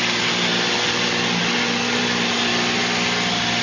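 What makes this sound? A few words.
mini tractor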